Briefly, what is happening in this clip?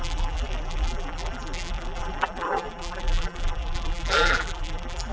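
A steady low rumble, like wind on the microphone, under a few short soft rustles and breaths.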